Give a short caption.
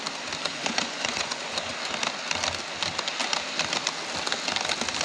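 HO-scale model trains running on KATO Unitrack plastic-roadbed track: a steady rapid clatter of many small wheels clicking along the rails as a freight train of tank cars and container flat cars rolls by.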